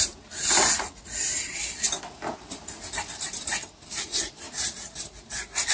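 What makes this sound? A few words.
marker pen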